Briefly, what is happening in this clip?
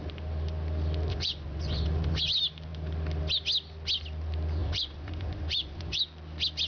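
Eurasian tree sparrows chirping: many short, high chirps, often several in quick succession, over a steady low hum.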